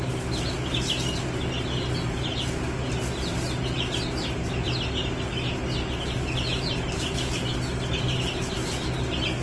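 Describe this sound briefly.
A flock of chicken chicks peeping continuously, many short high chirps overlapping, over a steady low hum.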